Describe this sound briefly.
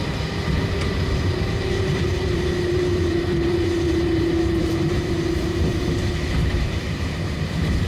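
Osaka Monorail 2000 series straddle-beam monorail car running along the guideway, a steady rumble from its rubber-tyred running gear.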